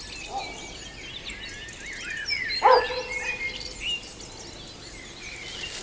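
Outdoor ambience of small birds chirping and singing, with one louder, lower call about three seconds in.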